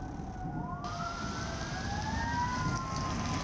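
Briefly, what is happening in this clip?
Fire engine sirens wailing, several overlapping sweeps rising and falling in pitch, over a steady low rumble.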